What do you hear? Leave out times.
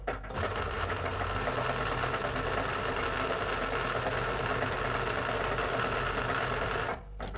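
Embroidery machine stitching a patch onto fabric: a few clicks.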